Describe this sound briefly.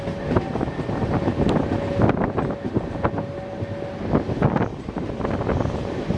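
Passenger express train running at speed, heard from an open coach window: a steady rumble and rushing wind, with irregular clicks of the wheels over rail joints.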